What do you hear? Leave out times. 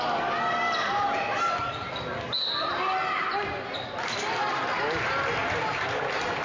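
Basketball game in a gym: a ball bouncing on the hardwood court, with indistinct voices of spectators and players in the hall throughout.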